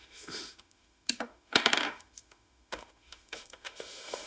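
Clear plastic food containers being handled and moved on a table: a string of short, sharp plastic clicks and rattles at irregular intervals, about half a dozen in a few seconds.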